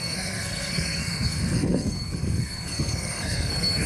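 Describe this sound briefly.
Firefighting aircraft engines, a steady drone from the water-bombing planes and helicopters working over the fire, with wind rumbling on the microphone.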